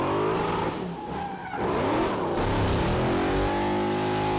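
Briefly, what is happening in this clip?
Drift cars doing donuts: engines revving up and down in quick blips over the squeal of spinning, sliding rear tyres.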